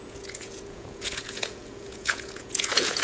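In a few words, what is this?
plastic wrap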